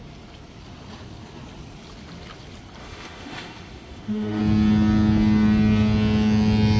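Mein Schiff 4 cruise ship's horn giving one long, steady, deep blast that starts suddenly about four seconds in, over low wind noise.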